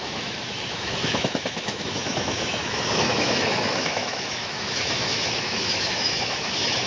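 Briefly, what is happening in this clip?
Express train hauled by a WAG-9HC and WAP-7 electric locomotive pair passing close by at speed.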